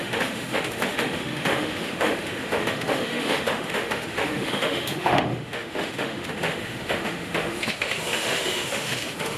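Hot oil in a wok crackling and sizzling, a dense stream of small pops, just after fried lemongrass and herbs have been lifted out. One louder knock sounds about five and a half seconds in.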